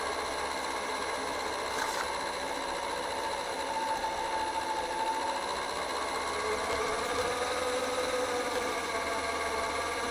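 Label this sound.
RC car motor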